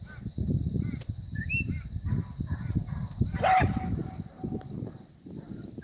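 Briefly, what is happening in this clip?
Working dog barking at calves as it herds them.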